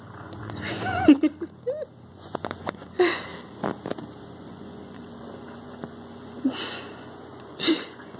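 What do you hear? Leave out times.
Four short sniffs up close.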